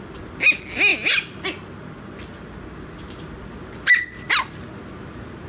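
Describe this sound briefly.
Tiny long-coat chihuahua puppy yapping.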